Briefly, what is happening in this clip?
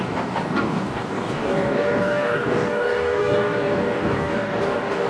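Narrow-gauge passenger cars rolling past, the wheels clicking over rail joints over a steady rumble.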